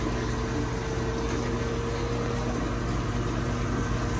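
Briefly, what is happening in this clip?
Reef aquarium equipment running: a steady motor hum with water circulating, from the tank's pumps and protein skimmer.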